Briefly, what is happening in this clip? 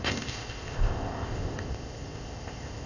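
A string of shotgun shots at varying distances across a dove field.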